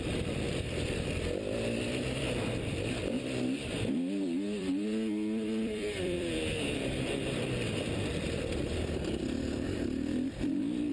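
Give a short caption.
Dirt bike engine revving up and falling back again and again as the rider accelerates, shifts and rolls off the throttle on a dirt track. The pitch climbs and drops repeatedly.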